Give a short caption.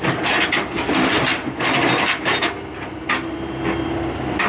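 Komatsu PC78US-6 hydraulic excavator running, a steady engine hum under repeated sharp metallic clanks and knocks as the boom and arm move.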